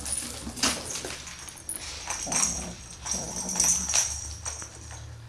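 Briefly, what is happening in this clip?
Kittens playing with a wand toy with pom-poms on a string: irregular thumps and scrabbling of paws on a laminate floor, with rustling of the toy.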